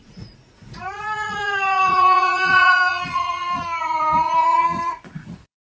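A cat giving one long, drawn-out yowl of about four seconds, nearly level in pitch and dipping slightly before it stops. It is a cat's warning call in a close face-off with another cat.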